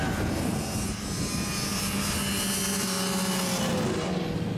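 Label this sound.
snowmobile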